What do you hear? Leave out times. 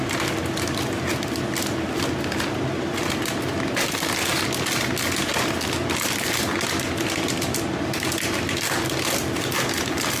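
Plastic bags of frozen chopped spinach crinkling and rustling as they are handled, with scattered clicks and taps in irregular bursts. A steady low hum runs underneath.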